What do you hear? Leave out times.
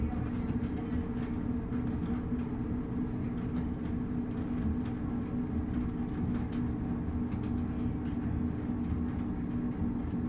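Diesel railbus running along a branch line, heard from the driver's cab: a steady engine drone with the wheels clicking over the track.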